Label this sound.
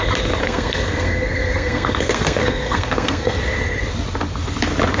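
steam iron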